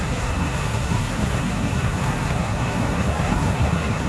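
Airbus A319 jet engines at high power for the takeoff roll: a steady deep rumble growing slightly louder, with a faint high whine.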